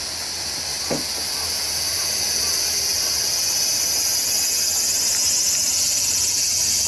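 Steady high-pitched chorus of insects chirring, gradually growing louder, with a single short knock about a second in.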